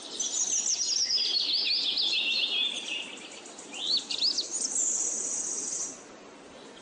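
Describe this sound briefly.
Birds chirping and calling, many quick rising and falling notes overlapping, with a few held high trills now and then.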